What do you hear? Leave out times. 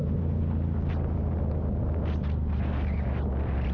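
Motorcycle engine running at a steady cruise.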